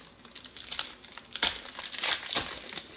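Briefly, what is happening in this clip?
Foil wrappers of Select baseball card packs crinkling and tearing as the packs are ripped open one after another, in short bursts with brief pauses between them.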